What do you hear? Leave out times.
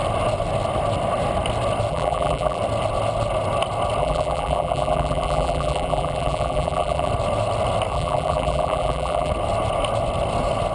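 Steady rushing of wind and tyre noise from a bicycle rolling along a paved path, picked up by a handlebar-mounted camera.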